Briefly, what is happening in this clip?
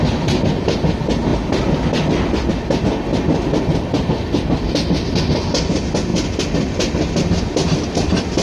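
Train running at a steady speed, its wheels clacking rapidly and fairly regularly over the rail joints under a continuous rumble.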